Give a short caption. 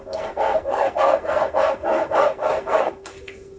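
Plastic squeeze bottle of acrylic paint squirting paint in quick back-and-forth zigzag strokes across a canvas.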